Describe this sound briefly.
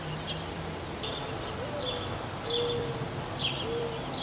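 Gambel's quail chicks peeping while brooded under the hen.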